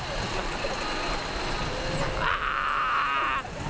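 Wind rushing over the microphone and the rumble of a small wild-mouse-style roller coaster car running along its track. A high-pitched sound rises about two and a half seconds in and lasts about a second.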